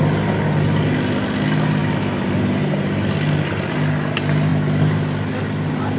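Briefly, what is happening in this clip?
Hot oil sizzling steadily as banana fritters deep-fry in a large metal wok, over a continuous low hum. A few sharp clicks of a utensil against the wok.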